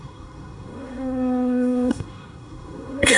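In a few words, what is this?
dog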